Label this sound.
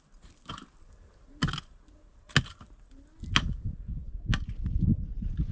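tool blows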